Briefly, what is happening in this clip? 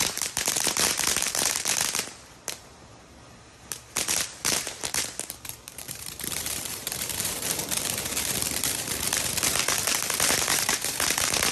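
Consumer fireworks going off in rapid strings of sharp pops and crackles.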